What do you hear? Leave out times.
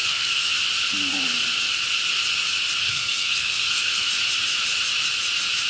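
Dense, steady insect chorus, a continuous high shrill.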